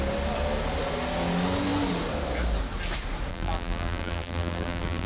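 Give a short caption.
Street traffic noise, with a car engine running nearby and faint voices in the background.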